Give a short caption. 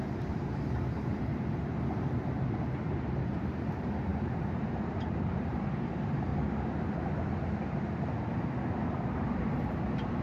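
Steady low rumble of background noise.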